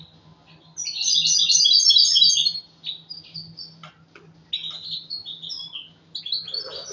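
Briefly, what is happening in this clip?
European goldfinch singing: bursts of rapid, high twittering phrases.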